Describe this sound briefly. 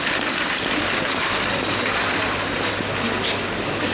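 Busy supermarket hubbub: a metal shopping trolley rattling as it is pushed along, over the background chatter of shoppers.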